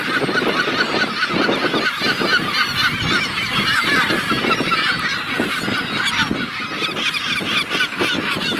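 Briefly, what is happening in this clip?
A Magellanic penguin colony calling.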